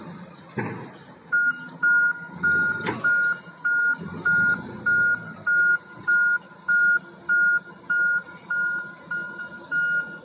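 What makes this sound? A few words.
reversing alarm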